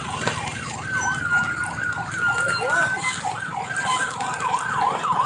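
Siren sounding a rapid up-and-down yelp, several sweeps a second, with a long steady tone held for about two seconds partway through, over a low background rumble.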